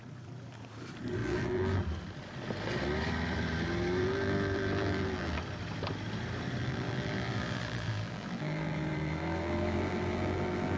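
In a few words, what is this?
outboard motor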